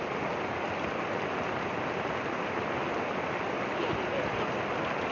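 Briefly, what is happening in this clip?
Steady rain falling on a garden: an even, unbroken hiss that holds at the same level throughout.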